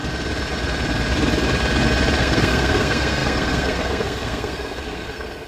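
Helicopter noise, a fast steady rotor beat under engine noise with a thin high whine, swelling toward the middle and fading out near the end.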